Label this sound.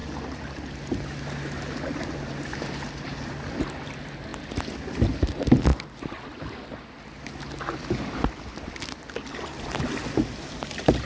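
kayak paddle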